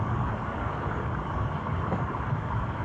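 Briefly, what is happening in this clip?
Floodwater rushing steadily into a clogged street culvert drain as it is being cleared.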